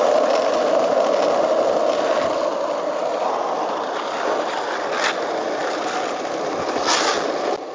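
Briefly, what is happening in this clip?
Skateboard wheels rolling over an asphalt street: a steady gritty roll broken by a few sharp clicks.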